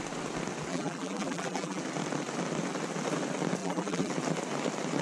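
Rain falling steadily, with many separate drops ticking.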